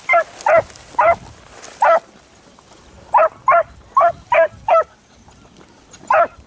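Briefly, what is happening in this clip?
Beagles baying in quick, short barks, the hounds giving tongue as they run a rabbit's scent trail. The barking comes thick and fast.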